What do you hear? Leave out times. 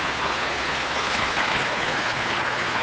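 Steady outdoor street ambience: an even rush of traffic and air with a faint low hum underneath, with no single event standing out.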